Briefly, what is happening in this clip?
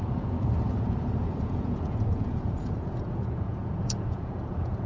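Steady, low road noise inside the cabin of a car driving at speed: tyre and engine rumble with no change for the whole stretch.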